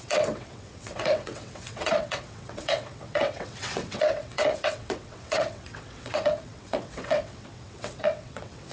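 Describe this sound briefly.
A drumstick tapping against the rim of a paint cup.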